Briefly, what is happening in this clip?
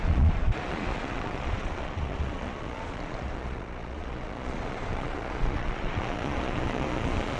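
Wind buffeting the microphone over the wash of choppy sea water, gusting hardest in the first two-thirds.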